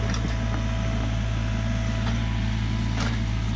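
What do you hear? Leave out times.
Sany U35 mini excavator's diesel engine running steadily under digging load, with a thin steady whine above the drone. A few sharp knocks come as the bucket works the hard earth.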